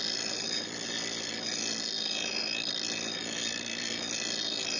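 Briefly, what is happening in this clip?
Bench grinder running steadily while a steel lawn mower blade is pressed against the spinning wheel to sharpen its cutting edge, giving a harsh, high grinding over the motor's hum.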